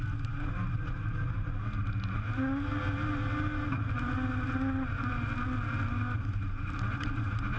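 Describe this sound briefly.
Vauxhall C20XE 2.0-litre four-cylinder race engine on individual throttle bodies, heard loud from inside the cabin, revving hard, its pitch climbing and falling again and again as the sequential gearbox is shifted.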